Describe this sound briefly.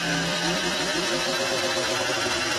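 Corded Ryobi jigsaw cutting through a white-faced board.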